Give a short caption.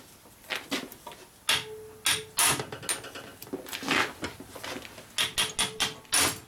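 Hammer blows on a hand impact driver, tightening a fastener on a Harley knucklehead engine case. The knocks come irregularly, some in quick runs of three or four, and several leave a short metallic ring.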